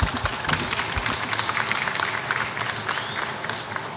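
Audience clapping after a speaker is introduced, many quick hand claps that thin out toward the end, with a few low thumps in the first second or so.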